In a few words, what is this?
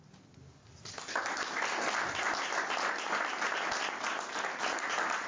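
applause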